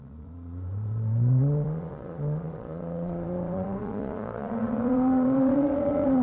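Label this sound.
car exhaust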